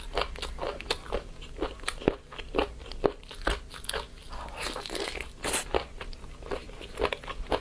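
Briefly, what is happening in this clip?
Close-miked eating of sauce-glazed ribs: biting and chewing meat off the bone, with many quick clicks and small crunches.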